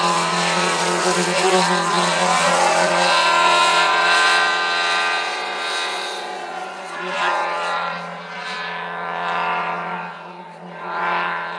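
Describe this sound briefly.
Giant-scale RC Yak 54's DLE-222 two-stroke gasoline engine and propeller in flight.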